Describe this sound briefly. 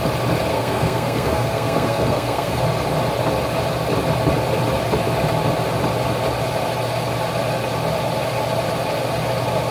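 A 'black noise' ambient track: a steady, dense, engine-like drone with a low hum.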